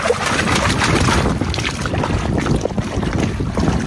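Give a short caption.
Oyster shells clicking and knocking against each other as they are handled and sorted, over a steady low rumble.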